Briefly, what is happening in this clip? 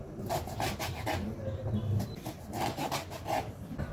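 Cleaver chopping pickled mustard greens on a wooden cutting board.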